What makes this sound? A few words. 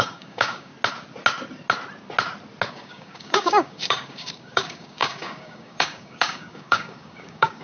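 chopping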